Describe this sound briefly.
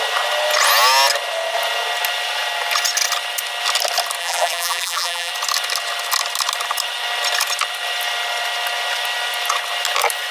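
Pfaff Performance Icon computerized sewing machine stitching steadily, its motor giving an even high whir, sped up with the fast-forwarded video.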